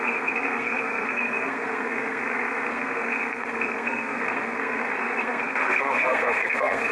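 HF radio static hissing steadily through the cockpit intercom while the pilot waits for a reply. About five and a half seconds in, a garbled, distorted voice starts breaking through the static.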